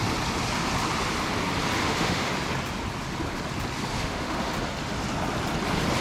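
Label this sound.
ocean waves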